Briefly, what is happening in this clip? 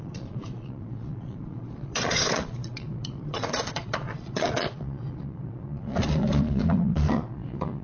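Objects being handled.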